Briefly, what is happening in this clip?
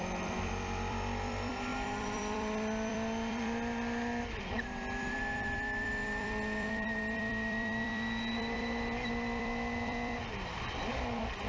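Nissan Sentra race car's engine heard from inside the cabin under hard driving. Its pitch climbs steadily as it revs and drops sharply at each of about five gear changes.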